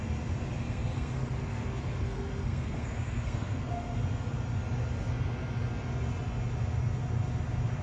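Steady low background rumble of an indoor store.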